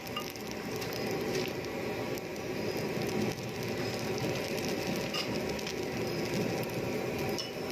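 Kerala porotta sizzling and crackling in freshly added oil on a hot griddle, a steady frying hiss with scattered small crackles and clicks.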